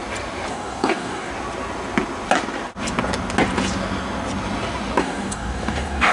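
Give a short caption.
Tennis balls being struck with rackets in a practice rally.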